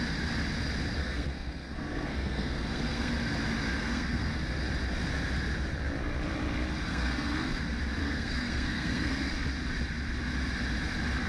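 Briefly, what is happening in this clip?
Racing quad (ATV) engine running hard under load, its note rising and falling with the throttle, over heavy wind buffeting and rumble on an onboard microphone.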